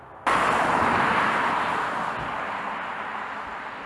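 Car driving past on the road and moving away, its tyre and road noise starting abruptly about half a second in, then slowly fading.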